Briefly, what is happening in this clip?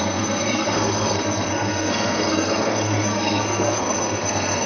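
A formation of military helicopters flying past, giving a steady drone of engines and rotors.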